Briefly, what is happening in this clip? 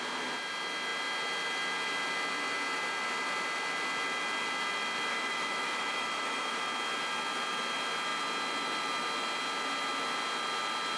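Korail electric multiple unit standing at the platform, its equipment giving a steady high-pitched whine of several tones.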